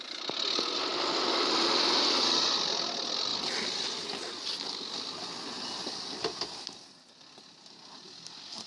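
Dacia Duster 4x4 crawling through a rutted dirt ditch: its engine and tyres on loose dirt are heard under a loud, even rushing noise, which eases off about six and a half seconds in after a few sharp clicks.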